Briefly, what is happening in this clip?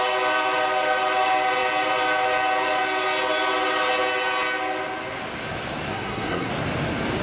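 Union Pacific SD70M diesel locomotive's air horn sounding in a series of blasts, two long, one short.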